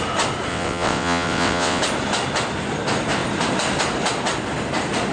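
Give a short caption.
R211A subway train pulling out of an elevated station.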